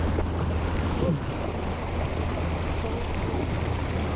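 Waves washing over and splashing against the rocks of a jetty, with steady wind rumble on the microphone.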